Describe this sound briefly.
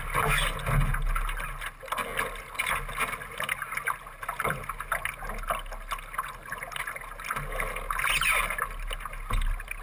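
Lake water splashing and gurgling against the bow of a Laser sailing dinghy under way, heard close from the deck, with many small slaps and clicks.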